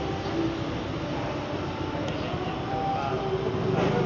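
Steady low rumble of outdoor urban background noise with a few faint wavering tones, no distinct events.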